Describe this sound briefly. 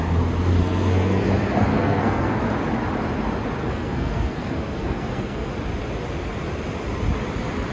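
Steady city street traffic noise, with a car passing close by.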